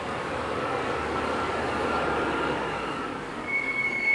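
Heavy rain and traffic on a wet road, with a car's tyres hissing as it passes. Near the end, a high-pitched steady tone sounds for about a second.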